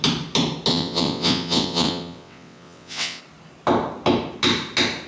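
Hammer tapping a nail into a wall: quick, even strikes about four a second, a pause of over a second with one lone tap, then another run of strikes.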